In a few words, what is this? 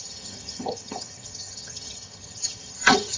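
knocking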